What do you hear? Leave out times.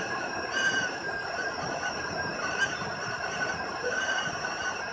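Electric commuter train running along the line, heard from inside the driver's cab: steady running noise with several high-pitched ringing tones held throughout, wavering slightly.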